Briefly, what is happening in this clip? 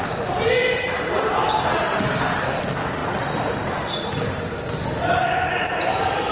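Voices of players and courtside onlookers talking and calling out throughout, with a basketball bouncing on a hardwood court and other short knocks, in a large sports hall.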